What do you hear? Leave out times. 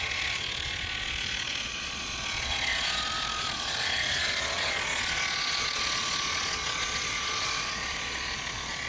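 Premier One electric sheep-shearing clippers running steadily as the fleece is sheared off a ram, the motor's whine rising and falling a little with the load.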